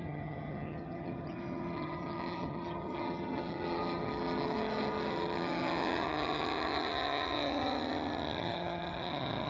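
Radio-controlled model airplane's propeller engine running steadily in flight, passing close overhead: its note grows louder toward the middle and then drops in pitch about eight seconds in as it goes by.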